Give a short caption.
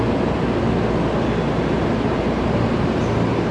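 JR West 323 series electric train standing at a station platform, its onboard equipment giving a steady, even noise with no distinct knocks or changes.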